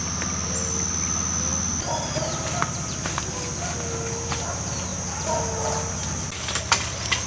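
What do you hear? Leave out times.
Insects droning steadily at a high pitch in the riverside vegetation.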